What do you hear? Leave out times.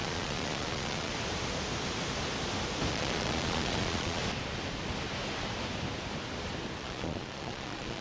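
Iguazu Falls, great cascades of water plunging over the cliffs: a loud, steady rushing of falling water with no break.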